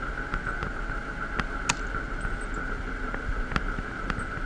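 A Ford 9N tractor converted to a 96-volt electric motor, driving: a steady whine over a low rumble, with scattered sharp clicks and knocks.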